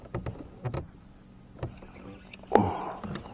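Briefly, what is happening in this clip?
A hooked bass splashing at the surface as it is played alongside a kayak and netted, with scattered knocks of gear on the hull.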